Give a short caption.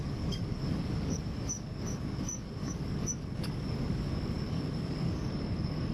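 Steady rumble of workshop machinery with a thin high whine over it. A few light metallic clinks come through, mostly in the latter half, as steel strap clamps are set and tightened with a spanner on a milling machine table.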